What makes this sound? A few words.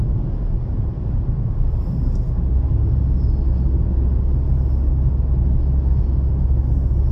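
car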